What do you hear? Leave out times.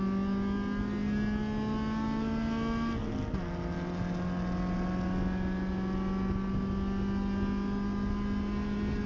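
Race car engine heard from inside the cockpit, pulling hard.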